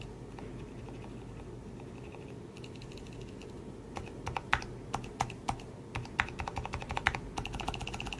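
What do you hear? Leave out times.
Lubed silent mechanical keyboard switch, a Zilent v2 stem in a Cream housing, pressed over and over in quick runs of soft clicks with short pauses between.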